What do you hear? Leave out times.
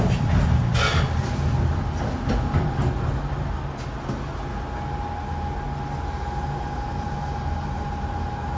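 A TK Elevator META-R passenger elevator car travelling down.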